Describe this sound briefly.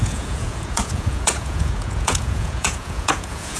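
Wood being chopped with an axe.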